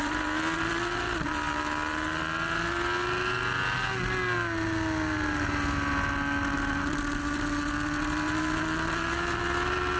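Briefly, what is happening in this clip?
Motorcycle engine under hard acceleration out of a corner, with wind rushing over the onboard microphone.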